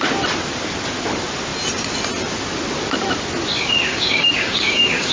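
A songbird chirping, a quick run of short high notes about three and a half seconds in, over faint steady background noise, with a few light clicks.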